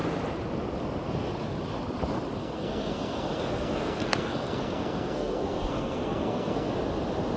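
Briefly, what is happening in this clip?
Shallow ocean surf washing in and out around the feet, with wind on the microphone.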